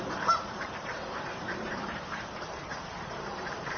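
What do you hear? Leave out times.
A large flock of Canada geese on the water calling.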